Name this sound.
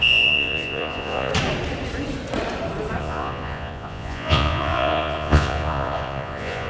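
volleyball rally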